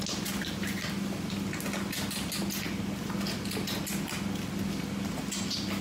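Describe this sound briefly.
Goat kid suckling from a feeding bottle: faint, irregular sucking clicks and smacks at the teat.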